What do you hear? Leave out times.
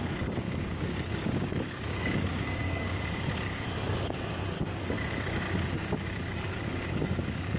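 Steady engine and road rumble heard from inside a moving bus.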